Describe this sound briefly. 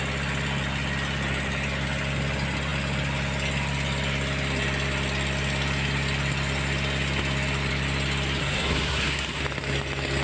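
Wooden river boat's open inboard engine running loudly and steadily.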